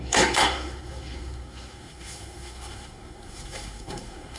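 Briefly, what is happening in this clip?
Plastic knocks, rubs and clicks as the IPL handpiece's plastic connector plug is handled and pushed into its socket on the machine.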